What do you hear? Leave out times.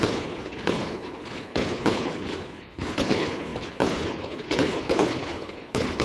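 Fireworks display.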